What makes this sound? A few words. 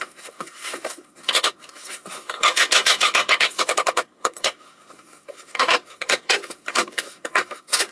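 power drill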